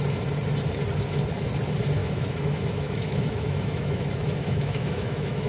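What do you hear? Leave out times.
Shrimp, zucchini and pollock roe frying and simmering in a wok, stirred with wooden chopsticks, over a steady low hum. A few light clicks of the chopsticks on the pan.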